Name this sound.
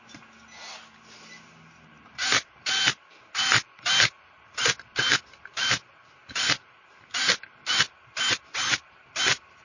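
cordless drill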